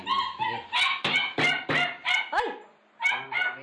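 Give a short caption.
Small dog yapping rapidly, short sharp barks in quick runs.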